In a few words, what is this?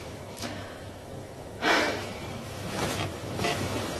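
breathing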